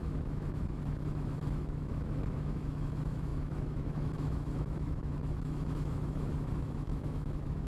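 Harley-Davidson V-twin motorcycle engine running steadily at cruising speed, with strong gusting wind buffeting the microphone.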